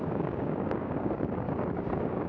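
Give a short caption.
Steady wind buffeting the microphone over the rush of water and spray along the hulls of a Farrier F-82R trimaran sailing at about 12 knots through high waves.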